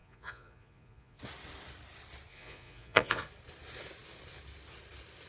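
Plastic bag crinkling and rustling as it is handled, a steady crackle, with one short sharp sound partway through.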